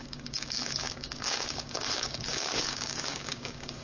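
Trading-card pack wrappers crinkling as gloved hands open and handle the packs, in irregular bursts, loudest about two-thirds of the way through.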